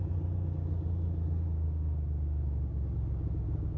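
2006 Ducati Monster 620's air-cooled V-twin engine running steadily under way, a deep, even rumble.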